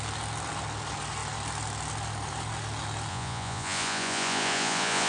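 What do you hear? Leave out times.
A drag car's engine runs loud and steady at the starting line.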